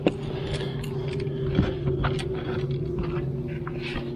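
Clicks and light scrapes of a baitcasting rod, reel and soft-plastic bait being handled on a boat deck, the sharpest click about a quarter second in and two more near the middle, over a steady low hum.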